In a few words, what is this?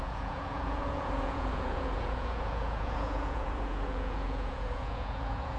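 RC car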